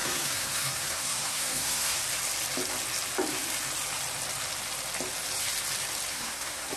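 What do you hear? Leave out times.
Chopped onions and tomato sizzling steadily in oil in a non-stick frying pan while being stirred with a spatula, with a few light knocks of the spatula against the pan. The tomato is being cooked down until soft and its raw smell is gone.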